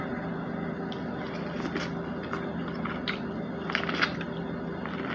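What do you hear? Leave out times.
Close-up eating of breaded fried chicken: bites and chewing with scattered short crunches and wet mouth clicks, over a steady low hum.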